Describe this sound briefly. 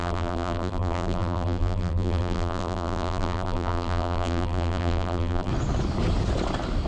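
Mountain bike descending a dirt forest trail: a steady rumble of wind on the microphone over tyre noise on dirt and roots, with frequent clicks and rattles from the bike over bumps.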